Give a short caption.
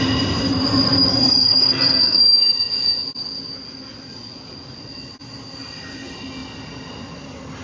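Double-stack intermodal freight train of container well cars rolling past, with a steady rumble and wheels squealing on the rail.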